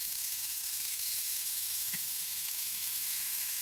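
Fresh tuna steaks searing in hot vegetable oil in a frying pan, a steady sizzle, with one light tap about two seconds in.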